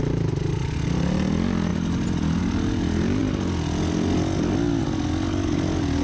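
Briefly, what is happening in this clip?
Enduro motorcycle engine running as the bike is ridden, its revs rising and falling with the throttle.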